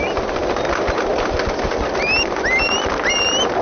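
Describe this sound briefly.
Birds calling in short, upward-hooked whistled notes over a steady rushing background.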